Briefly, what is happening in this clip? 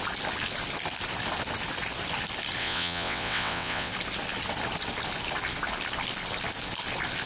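Steady rain falling on trees and wet ground, an even hiss dotted with many small, close drop ticks.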